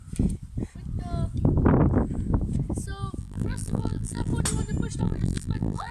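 Young voices talking and calling out indistinctly, over a steady low rumble.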